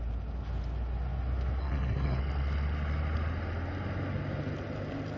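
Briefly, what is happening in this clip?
Snowplow truck's diesel engine passing close by.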